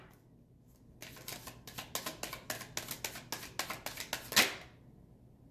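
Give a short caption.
Tarot cards being shuffled overhand by hand.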